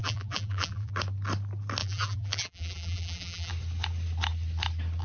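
Kitchen knife chopping onion on a wooden cutting board: crisp, regular taps about three a second, breaking off about halfway and then going on a little more slowly.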